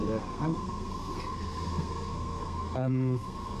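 Steady mechanical hum and hiss inside a parked Irizar i6 coach, with a constant high-pitched whine running through it.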